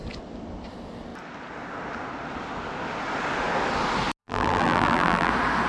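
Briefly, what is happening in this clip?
Road traffic noise as a vehicle passes close by.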